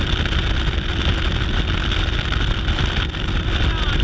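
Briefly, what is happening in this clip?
Yamaha 250 SHO four-stroke V6 outboard driving a bass boat at high speed, a steady engine note with a constant whine and no change in pitch, under low wind rumble on the microphone.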